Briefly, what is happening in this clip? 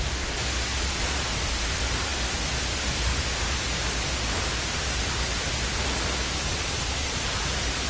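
Hydrogen-oxygen (HHO) torch flame hissing loudly and steadily as it engraves concrete, with a low hum underneath.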